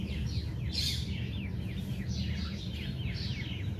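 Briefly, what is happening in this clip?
Grey partridge chicks peeping.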